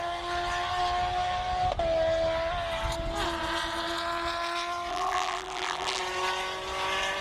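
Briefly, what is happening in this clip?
Supercharged Kawasaki Ninja H2's inline-four engine at high revs, its pitch climbing and dropping back at each upshift.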